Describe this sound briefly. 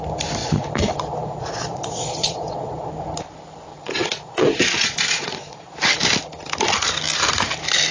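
Hands opening a plastic toy cup and adding confetti sprinkles onto slime: scattered sharp clicks and knocks, with stretches of rustling, scratchy handling noise.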